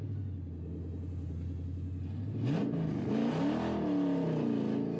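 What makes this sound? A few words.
car engine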